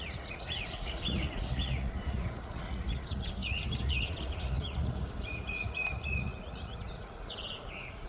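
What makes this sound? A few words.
gosling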